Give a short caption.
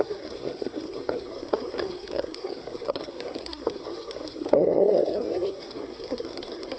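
Underwater ambience picked up through a camera's waterproof housing on a shallow reef.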